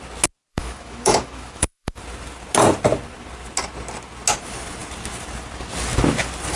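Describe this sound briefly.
Sharp metal clinks and knocks, about a dozen spread unevenly, from steel riveting tools and a Harley-Davidson Panhead clutch hub being handled and set down on a bench vise and workbench.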